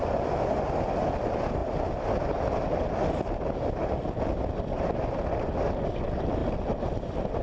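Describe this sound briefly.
A UTV driving steadily along a dirt trail: a continuous, even run of engine and tyre noise, with wind on the camera microphone.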